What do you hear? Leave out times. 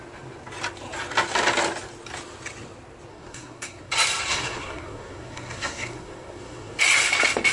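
Irregular rattling, scraping and knocking of a plastic crate holding dry twigs, jostled as a cat scrabbles inside it after a mouse and a hand shifts its contents. The clatters come in scattered bursts.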